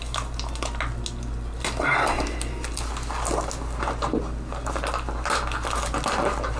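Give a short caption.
Clear plastic shrink wrap crinkling and tearing as it is pulled off a box of trading cards: scattered faint crackles.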